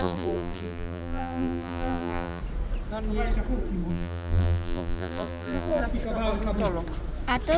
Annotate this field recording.
standing with my mkes at the castle...curious passangers...